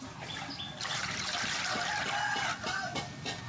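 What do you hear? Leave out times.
Large sea snails being scrubbed by hand in a metal basin of water: water splashing and sloshing, with the shells knocking against the basin.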